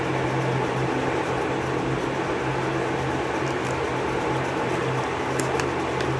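Steady whirring hum of a room fan, with a few short crackles and clicks near the end as packing tape on a cardboard box is cut and pulled.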